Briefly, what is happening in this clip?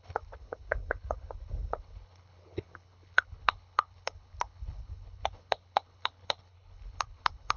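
Close-miked 'tuk tuk' ASMR mouth sounds.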